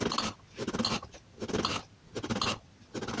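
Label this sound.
knife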